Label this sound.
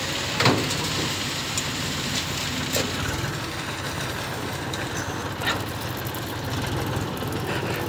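tractor engine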